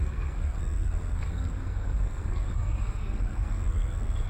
美崙溪, Hualien City - Next to River
Next to River, Environmental sounds
Binaural recordings
Zoom H4n+ Soundman OKM II
Hualian City, Hualien County, Taiwan, February 2014